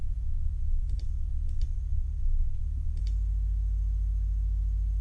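Computer mouse clicking: three pairs of quick clicks, about a second in, near two seconds and just past three seconds. Under them runs a steady low hum.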